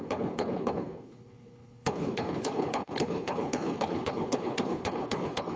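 Ball peen hammer striking the backside end of a rivet on metal weights, peening it over so it mushrooms over the hole. A few quick strikes, a pause of about a second, then a steady run of about four strikes a second.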